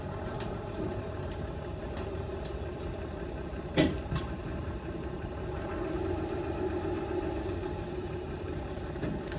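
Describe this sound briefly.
A vehicle engine running steadily at idle, with scattered light clicks and three louder knocks.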